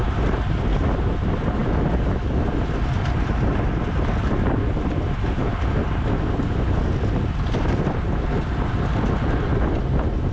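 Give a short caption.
Steady wind rush buffeting the microphone of a bike racer's camera at race speed.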